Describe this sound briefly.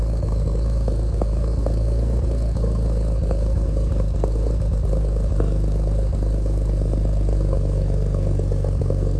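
BMW E92 started for the first time through a newly installed exhaust.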